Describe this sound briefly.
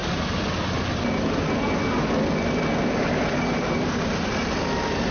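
Diesel engines of heavy cleanup machinery running close by, a JCB backhoe loader and a street-sweeper truck, in a steady dense rumble.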